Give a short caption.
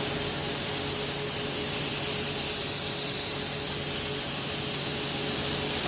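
Mecof Airone 165 CNC gantry milling machine running as its swivel head repositions: a steady, strong hiss with a low, even hum underneath.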